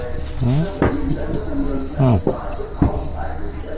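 Crickets chirring steadily at a high pitch behind brief, indistinct voices, with two sharp clicks about a second and two and a half seconds in.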